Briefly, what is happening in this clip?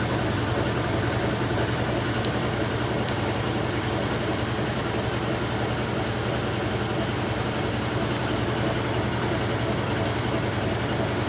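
Whirlpool-built direct drive top-load washer in spin, its basket and agitator turning at speed.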